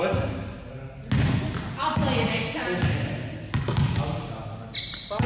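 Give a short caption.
A volleyball being struck and bouncing off hands and the gym floor in rallies: repeated sharp slaps that echo around the hall, with players' voices.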